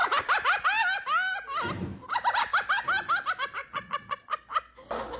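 A person giggling in quick, high-pitched bursts, two runs of laughter with a short break about one and a half seconds in.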